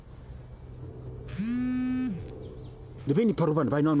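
A man's voice holding one drawn-out vocal sound at a steady pitch for under a second, about one and a half seconds in, then speaking again near the end, over a low steady hum.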